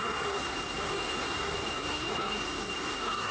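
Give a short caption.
Electric pressure washer running steadily with a thin high whine, its water jet hissing as it rinses degreaser off a stripped motorcycle frame.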